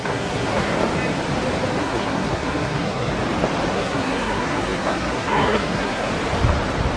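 Steady rushing of flowing water, an even hiss that holds at one level.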